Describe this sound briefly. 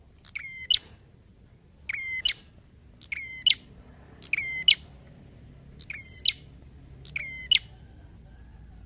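Tailorbird (prenjak kepala merah) calling.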